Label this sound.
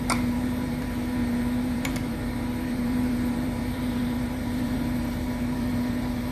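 computer mouse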